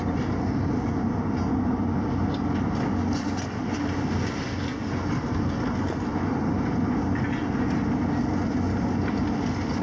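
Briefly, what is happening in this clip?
Hitachi and JCB demolition excavators running together, engines droning steadily while their hydraulic grabs and crusher jaws crunch concrete and drag rubble, with constant irregular crackling and clatter of breaking masonry and debris.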